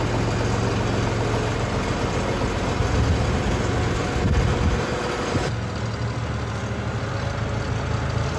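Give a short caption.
A John Deere utility tractor's diesel engine running as it lifts and carries a load of lumber on its front loader.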